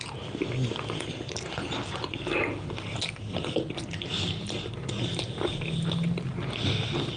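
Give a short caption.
Close-up eating sounds: biting and chewing of food, with many small irregular mouth clicks.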